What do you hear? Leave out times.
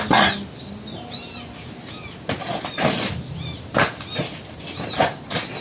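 Scuffling of a hand-to-hand drill: flip-flop steps slapping and scraping on a concrete floor, with clothing rustle, as a string of short, sharp, irregular sounds.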